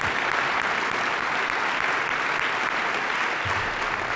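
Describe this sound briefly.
Audience applauding.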